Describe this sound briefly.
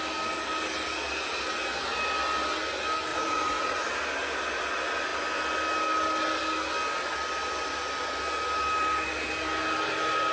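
Hair dryer running steadily on the wet paint of a Dutch pour, blowing the paint across the canvas. It makes a steady rushing noise with a thin, high whine over it.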